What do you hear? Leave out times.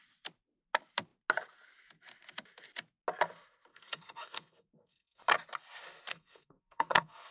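Small magnetic balls clicking and snapping together one after another: many sharp, irregular clicks, some in quick runs, with softer rustling between them.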